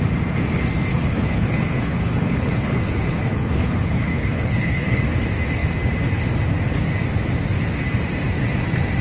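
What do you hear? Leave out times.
Steady rumble and rushing noise inside the passenger cabin of an N700A Shinkansen running at about 283 km/h, with a faint steady high whine above it.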